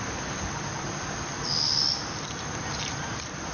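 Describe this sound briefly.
A wooden spoon stirring and tapping in a small stainless-steel camping cup.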